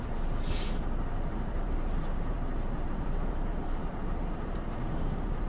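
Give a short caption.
Semi-truck's diesel engine running steadily, its sound sitting low and even.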